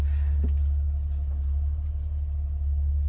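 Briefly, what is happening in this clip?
Jeep's engine and drivetrain running while driving slowly, a steady deep rumble heard from inside the cabin.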